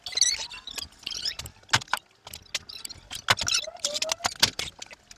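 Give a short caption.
Irregular metallic knocks, clatter and rattles inside a truck's diamond-plate steel cargo box.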